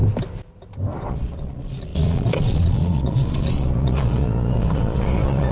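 MG5 EV's electric drive motor pulling away, heard from inside the cabin: after a quiet start, a faint whine comes in about one and a half seconds in and rises steadily in pitch as the car gathers speed, over a low road and tyre rumble. A few light clicks along the way.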